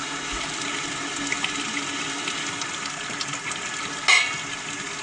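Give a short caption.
Water running steadily.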